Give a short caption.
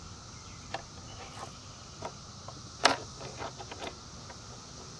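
Scattered metallic clinks and clicks of a wrench, bolts and nuts being handled at a battery terminal as a bolt is removed and refitted.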